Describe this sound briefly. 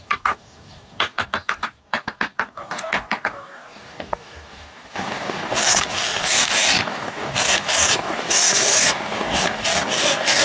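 Hand woodworking on wood.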